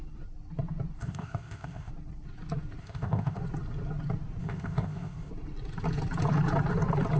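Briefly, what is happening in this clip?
Hands squeezing and kneading a balloon packed with thousands of water beads (orbeez), the wet beads squishing and clicking against one another and the rubber.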